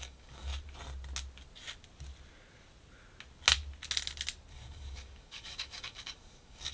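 Pen scratching on paper in short quick strokes, as a name is signed in ink, with one sharp tap about three and a half seconds in.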